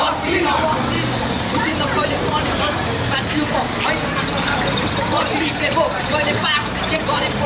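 Several men's voices shouting and talking over one another, over a steady low rumble from a vehicle engine close by.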